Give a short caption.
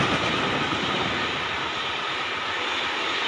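Passenger coaches of an express train passing at speed: a loud rushing rumble with bursts of quick wheel clatter.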